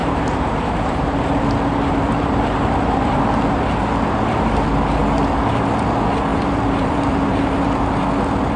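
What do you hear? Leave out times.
Steady outdoor background rumble, with a low hum that fades in and out.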